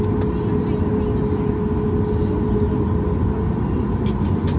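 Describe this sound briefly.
Cabin hum of a Boeing 737 MAX 8's CFM LEAP-1B jet engines running at idle, with a steady whine over a low rumble.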